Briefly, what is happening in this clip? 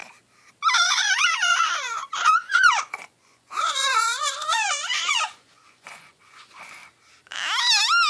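Infant babbling and cooing in four stretches of high-pitched vocalizing, the pitch sliding up and down, with short pauses between.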